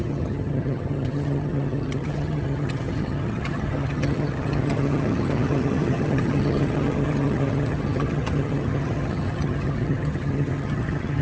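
Toyota 4Runner idling with a steady low rumble, a little louder from about five and a half seconds in, while a snow brush sweeps snow off its hood and grille.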